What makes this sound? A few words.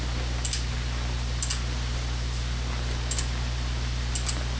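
computer keyboard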